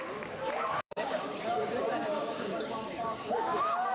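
Indistinct overlapping voices of players and onlookers calling out during a basketball game in a large sports hall. The sound cuts out completely for an instant about a second in.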